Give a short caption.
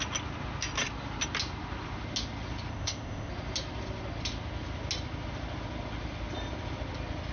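A steady low rumble of vehicle engines runs throughout.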